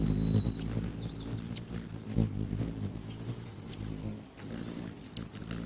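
Rufous hummingbirds hovering right at the microphone: the low, wavering hum of their wings. Over it come sharp high chip calls about once a second, with a short burst of squeaky chatter about a second in.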